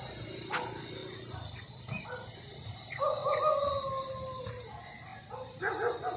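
An animal calling in the distance with several drawn-out cries, the longest about a second and a half and sliding slightly down in pitch, over a steady high-pitched trilling of evening insects. The sound cuts off abruptly near the end.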